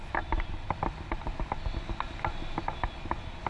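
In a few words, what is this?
wind noise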